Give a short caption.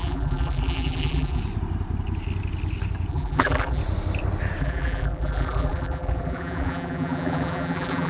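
CF Moto CForce 1000 ATV's V-twin engine running as the quad works across ice sheets.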